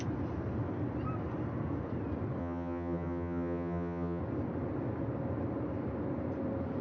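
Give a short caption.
Steady cabin noise inside an Airbus A320-family airliner in flight: engine and airflow noise at an even level.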